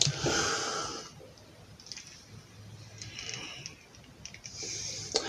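Handling of a plastic action figure: a knock at the very start, then soft rubbing and light clicks as its faceplate is pressed onto the small pegs on the side of the head, with fingers brushing close to the microphone.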